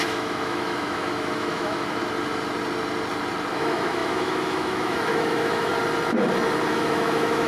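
Crawler-mounted piling rig's diesel engine running steadily. A single sharp knock about six seconds in is the loudest sound, and there are a couple of faint clicks.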